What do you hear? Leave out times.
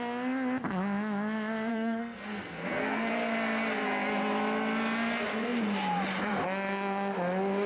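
Peugeot 208 R2 rally car's naturally aspirated four-cylinder engine revving hard, its pitch climbing and dropping through gear changes and lifts.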